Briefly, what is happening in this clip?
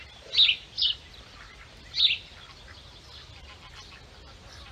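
Ducks and other birds calling: a fast, steady run of short calls, with sharp high-pitched calls over it that come in clusters of two to four.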